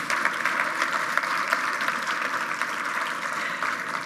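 Audience applauding: many hands clapping together in a dense, steady patter that eases slightly near the end.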